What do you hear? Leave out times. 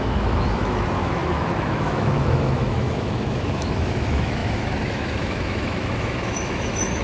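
Road traffic noise.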